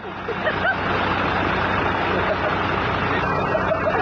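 Off-road vehicle engine running steadily at low revs, with a short laugh about a second in.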